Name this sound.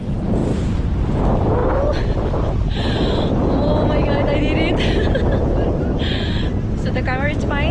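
wind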